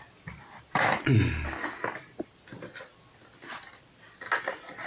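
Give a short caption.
Plastic blender jar and lid being handled and set on the blender base, with irregular knocks, clicks and scrapes.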